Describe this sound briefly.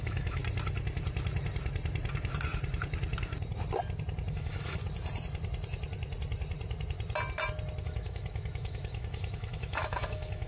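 Metal cooking pots and utensils clinking and knocking now and then, about eight sharp strikes, some ringing briefly, over a steady low rumble.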